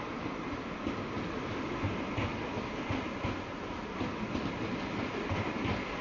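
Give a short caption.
Rovos Rail Pride of Africa passenger coaches rolling along the track, wheels clicking sharply and unevenly over the rail joints above a steady rumble.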